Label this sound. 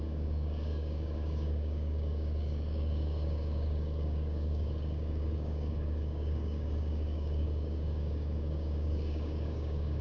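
diesel train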